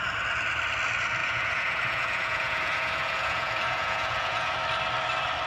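HO-scale model diesel locomotives, an Athearn GP-15-1 and an Atlas MP-15, rolling past close by: a steady mechanical whirr of their motors and gear drives with the wheels running on the track.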